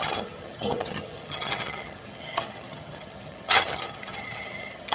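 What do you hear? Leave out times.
Raw carrot pieces being dropped and set by hand into a cast iron pot packed with potatoes and onions: about seven light, irregular knocks.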